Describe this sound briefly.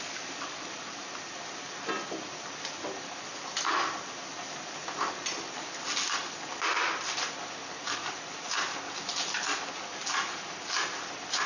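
Sharp knocks and clinks of kitchen utensils against cookware over a steady hiss of the simmering curry gravy.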